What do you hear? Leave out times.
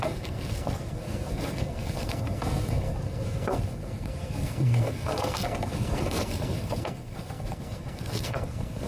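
A steady low engine drone, with several sharp knocks and clicks scattered through it.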